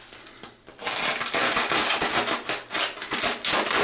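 A padded mailer envelope being slit open with a folding pocket knife and pulled apart. A run of scratchy rustling, tearing and crinkling starts about a second in.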